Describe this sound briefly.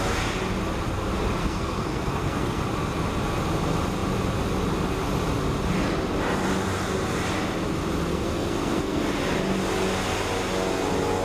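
Steady vehicle engine noise filling a ferry's enclosed car deck.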